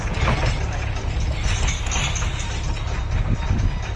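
Swaraj tractor running with a rotary mulcher working the maize residue: a steady low engine rumble with a noisy hiss over it.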